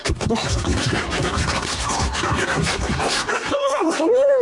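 Loud rustling and scraping of clothing and bodies against a clip-on microphone as two men hug and press their faces together. About three-quarters of the way in, a drawn-out wavering vocal moan begins.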